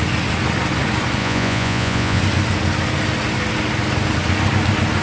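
Street traffic in the rain: car engines running close by under a steady hiss, with water on the road.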